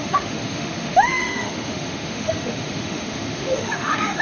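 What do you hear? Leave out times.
Steady rush of a shallow rocky stream below a waterfall.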